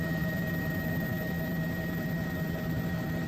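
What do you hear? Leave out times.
Helicopter in flight, heard from inside the cabin: a loud, steady drone of engine and rotors with a constant high whine above it.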